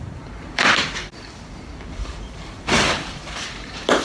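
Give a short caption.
Fast-food packaging being cleared off a table: cardboard boxes, paper wrappers and a paper cup handled. Five or so short rustles and knocks.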